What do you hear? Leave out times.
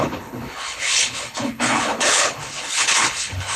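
Handling noise from a Festool table saw and its folding stand being turned upright.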